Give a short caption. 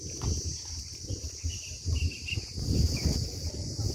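Steady high-pitched drone of insects.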